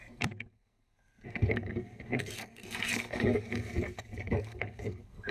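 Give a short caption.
Rustling through tall dry grass.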